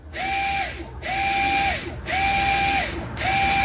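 Renault Grand Scenic Mk3 electric parking brake caliper motor, powered straight from a 12 V battery with reversed polarity, whining as it winds the parking brake mechanism back off. It comes in repeated runs about once a second, each rising in pitch, holding steady, then falling away.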